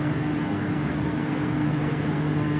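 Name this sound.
machinery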